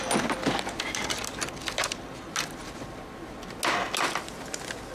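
Scattered light clicks and taps of a laptop keyboard, with a few sharper clicks between about two and four seconds in.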